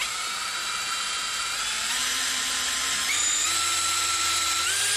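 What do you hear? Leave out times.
Cazar CZ-21VD 21-volt brushless cordless drill/driver running free with nothing in the chuck. Its motor whine steps up in pitch several times as the variable-speed trigger is squeezed further.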